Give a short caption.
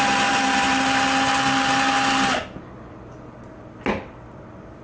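Cordless drill spinning a 2 mm high-speed steel bit through the bore of a stainless steel heat break, clearing out the rough bore.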